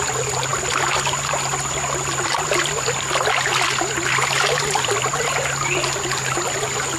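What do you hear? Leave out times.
Shallow stream running over rocks, with splashes and sloshing as hands wash lettuce and handle shrimp in the water, and a couple of sharper knocks. A steady high-pitched tone sits over the water sound.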